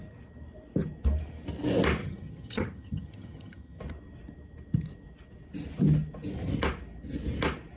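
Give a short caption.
Kitchen knife peeling and cutting an onion on a plastic cutting board: rubbing and scraping of the papery skin coming off.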